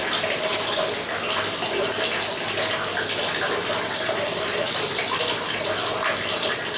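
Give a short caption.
Small tabletop water fountain trickling and splashing steadily as water spills over stacked terracotta saucers into a shallow pond.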